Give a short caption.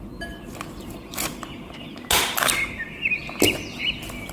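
Paper being folded and creased by hand into a sandwich bag: a run of soft crinkles and taps with a few sharper crackles.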